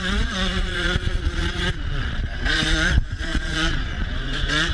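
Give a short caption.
Dirt bike engine under hard throttle, heard from the bike itself. Its pitch climbs and drops again and again as the rider accelerates, shifts and eases off.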